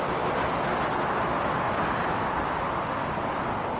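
Suzuki GSX-S1000 on the move: a steady rush of wind and road noise, with the engine's low hum faint underneath, easing a little toward the end.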